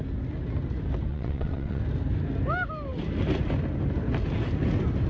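Subway train running along elevated track, heard from an end window: a steady low rumble of wheels on rail with wind on the microphone and a few faint clicks.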